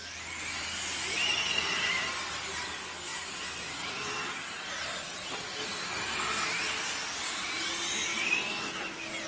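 Electric 1:8 GT radio-controlled cars running on 4S batteries. Their motors whine, the pitch rising and falling again and again as the cars accelerate and brake through the corners.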